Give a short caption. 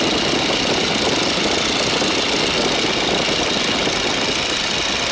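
Boeing Stearman biplane's radial engine and propeller running steadily in flight, heard from the open cockpit.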